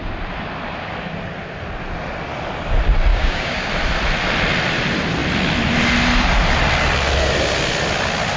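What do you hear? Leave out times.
Schweizer G-164B Ag-Cat crop-duster biplane flying low passes: its engine and propeller drone loudly.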